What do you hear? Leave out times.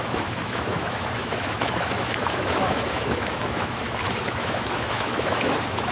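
Shoreline ambience: a steady wash of waves at the water's edge.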